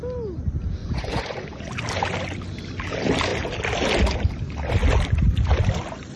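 Shallow seawater sloshing and splashing in several irregular swells, with low wind rumble on the microphone.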